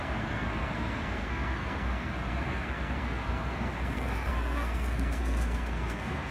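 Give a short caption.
Steady wind noise on the microphone.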